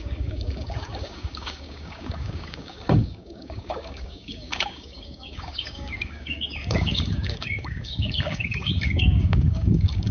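Kayak paddling on open water, with low rumbling gusts of wind on the microphone and one sharp knock about three seconds in. Small birds chirp in the second half.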